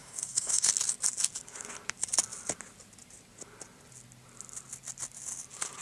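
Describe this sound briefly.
Tearing and crinkling of the seal being peeled off a new, unopened Copenhagen snuff can close to the microphone, in irregular bursts with small clicks and rattles.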